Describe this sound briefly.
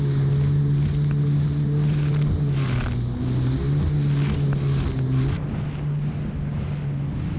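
Yamaha VX Cruiser HO WaveRunner's engine running hard at a steady pitch as the jet ski pounds across wind-driven chop, with spray and the hull slapping the waves, and wind on the microphone.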